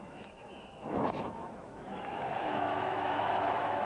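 A cricket bat strikes the ball with a short loud crack about a second in. Then a stadium crowd's cheering and applause build and hold as the batsman reaches his fifty.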